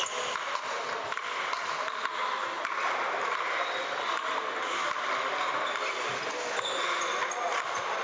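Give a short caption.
Table tennis balls clicking off sandpaper bats and the table in quick rallies, with other tables' rallies and a murmur of voices echoing around a large hall.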